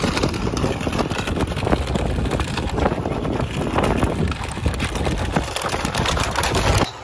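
Radio-controlled Land Rover Defender scale model driving over dry, stony dirt: its tyres crunch over small stones in a dense run of clicks, over a heavy low rumble of wind on the microphone. The sound drops away abruptly about a second before the end.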